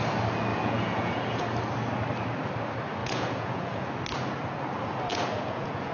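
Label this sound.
marching footsteps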